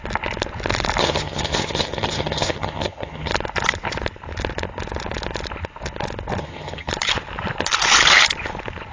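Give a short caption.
Handling noise: dense, irregular rustling, scraping and crackling from something rubbing against the covered camera and its microphone, with scattered knocks.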